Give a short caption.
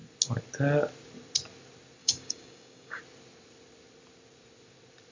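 Several sharp, short computer mouse clicks over a faint steady hum of room tone.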